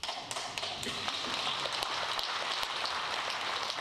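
A large audience applauding: many hands clapping, breaking out suddenly just after the start and then carrying on at a steady level.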